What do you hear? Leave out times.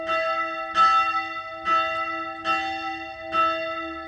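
Church bells of a three-bell peal (h', d'', e'') rung one at a time.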